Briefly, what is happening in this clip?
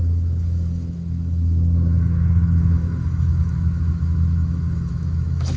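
Steady low hum of a boat motor.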